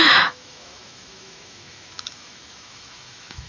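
A woman's short breathy laugh, then near silence with a couple of faint taps.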